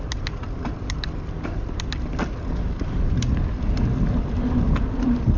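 Mountain bike rolling over a dirt forest trail: a steady low rumble of tyres and bike rattle, with scattered sharp clicks and ticks. A low steady hum joins about three and a half seconds in as the ride gets slightly louder.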